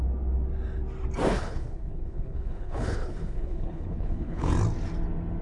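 Three slow, heavy breaths about a second and a half apart, over a low steady drone.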